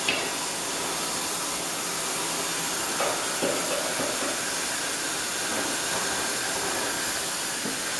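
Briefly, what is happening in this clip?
Oxy-methane flame-cutting torch of a CNC gantry cutter hissing steadily as it cuts through 35 mm steel plate.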